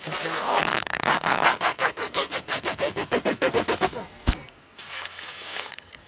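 Saddlebag zipper and fabric being worked: a run of quick rasping strokes that speed up, ending in a sharp click, then a short rustle.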